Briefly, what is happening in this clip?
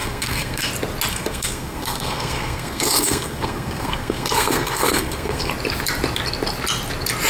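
Close-up eating sounds: chewing a mouthful of noodles and shrimp, with many small wet clicks and smacks.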